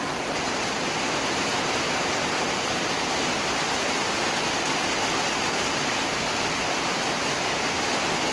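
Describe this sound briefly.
Rosogollas boiling hard in sugar syrup in a large pan on a burner: a steady rushing, bubbling hiss that does not change.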